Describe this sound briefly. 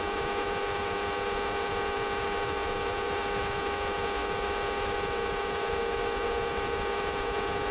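Steady electrical hum and whine from the Cessna 172's intercom and radio audio feed: several fixed tones over a hiss, with a high whine that drifts slightly in pitch.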